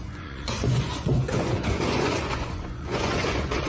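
Packing material being handled inside a cardboard shipping box: a sharp knock at the start, a few bumps about a second in, then rustling and scraping that gets louder near the end.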